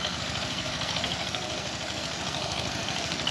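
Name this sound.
power tiller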